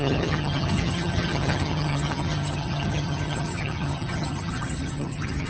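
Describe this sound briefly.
Water running through the plumbing and the stainless steel UV sterilizer chamber: a steady rush that starts suddenly and slowly fades.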